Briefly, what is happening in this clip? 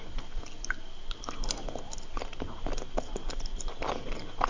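Close-up wet chewing and biting of chewy Korean rice cakes (tteokbokki) in sauce, with sticky mouth smacks and clicks.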